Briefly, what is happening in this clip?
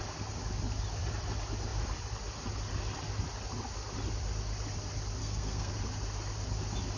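A motor cruiser's engine running steadily at low canal-cruising speed: an even, low hum with a wash of noise above it.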